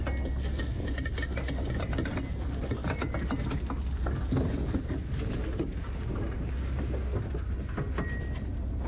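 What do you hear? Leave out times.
Fishing boat's engine running with a steady low drone, with scattered knocks and rattles from the trawl net and gear being handled on deck.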